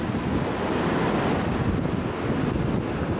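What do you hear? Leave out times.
Rough sea surf breaking and surging over rocks, with strong wind buffeting the microphone.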